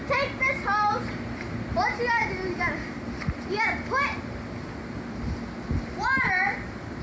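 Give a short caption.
A child's high-pitched voice calling out and chattering in short bursts throughout, with a faint steady hum beneath.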